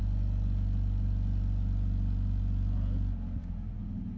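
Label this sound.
car engine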